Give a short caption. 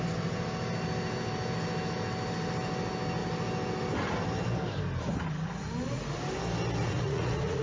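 JCB 540-140 telehandler's diesel engine running.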